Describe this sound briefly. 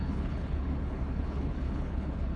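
Dennis Dart SLF single-decker bus heard from inside the saloon: a steady low engine rumble with two short hisses of air from the brake system.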